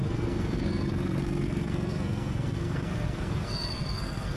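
Motorbike engine passing close by, swelling about a second in and easing off after a couple of seconds, over the steady hum of street traffic.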